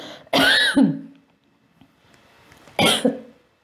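A woman coughing. One cough comes about half a second in and another comes about three seconds in, with quiet between them.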